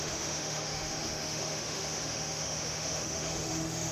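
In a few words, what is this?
chaff cutter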